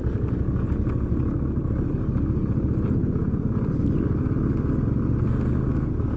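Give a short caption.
Motorcycle engine running under way with steady road and wind rumble, heard from the rider's own bike.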